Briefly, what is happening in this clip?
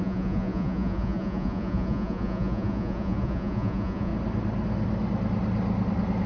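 The truck's Cummins ISB inline-six diesel idling steadily.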